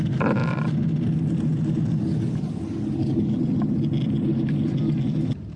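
Steady low rumble of jet airliner cabin noise during the approach to landing, cutting off suddenly near the end.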